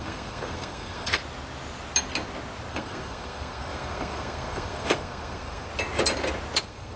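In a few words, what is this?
hand tools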